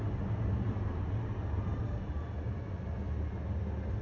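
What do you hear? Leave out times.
Light rail car heard from inside the cabin while running: a steady low rumble with a constant low hum underneath, unchanging throughout.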